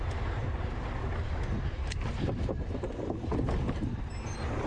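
Wind buffeting the camera microphone on a mountain bike riding fast over a dirt track, with tyre noise and several sharp clicks and rattles from the bike over bumps.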